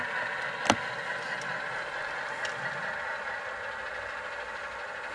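Model diesel locomotive's Tsunami sound decoder playing a diesel engine running steadily at low throttle through the model's small speaker, with little bass. A sharp click sounds about a second in.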